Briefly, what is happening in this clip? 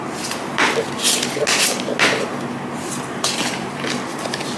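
A deck of tarot cards being shuffled by hand: irregular sharp snaps and flicks of the cards, about a dozen, with soft rustling between.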